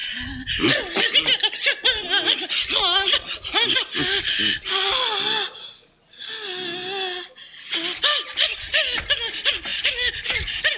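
Laughter, the voices wavering quickly up and down, over a high chirping that repeats in short spells; the sound drops away briefly about six seconds in.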